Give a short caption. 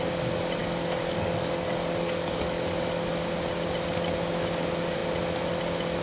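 Steady hum of the recording setup with a few faint, scattered clicks of a computer mouse as the page is scrolled.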